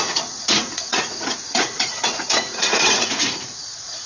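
Aluminum Boy Scout cook kit pieces clinking and knocking together as they are handled, a quick series of sharp metal clinks that stops about three and a half seconds in.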